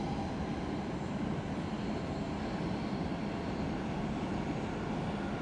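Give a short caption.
Stockholm Metro C6 subway car running along the line, heard from inside the passenger compartment: a steady rumble with a low hum.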